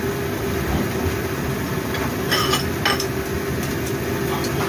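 Steady low machine hum with a constant tone throughout, and two light clinks of chopsticks against the steel soup pot about two and a half and three seconds in.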